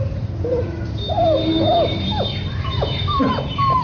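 A string of short, arching animal calls, about two a second, some sliding downward, with a steady high tone joining about a second in.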